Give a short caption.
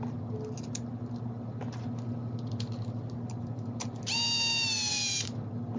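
Small cordless power driver running screws into an RC crawler's wheel hub.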